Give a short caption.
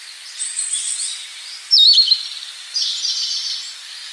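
Small birds chirping and twittering in short, high-pitched bouts, with a few brief louder flurries.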